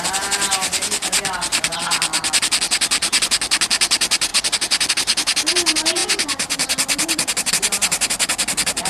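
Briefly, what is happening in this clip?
Coarse P80 sandpaper rubbed rapidly back and forth by hand over a small carved wooden lure body.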